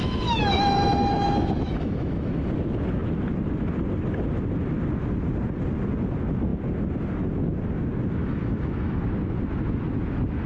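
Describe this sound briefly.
Supercharger whine from a Dodge Hellcat's supercharged Hemi V8 under acceleration.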